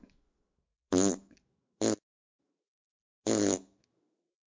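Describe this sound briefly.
A string of fart sounds.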